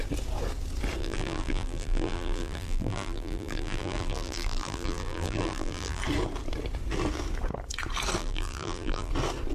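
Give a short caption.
A person biting and chewing hard frozen ice, with sharp cracks as it breaks and a dense, irregular crunching throughout.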